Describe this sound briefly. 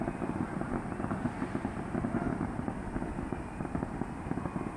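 Fireworks display.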